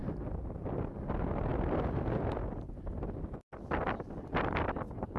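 Wind buffeting the microphone in uneven gusts. The sound cuts out for an instant about three and a half seconds in, then the gusts go on.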